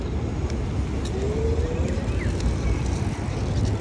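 Steady low rumble of wind and street noise on a phone microphone while riding a bicycle, with a faint rising whine about a second in.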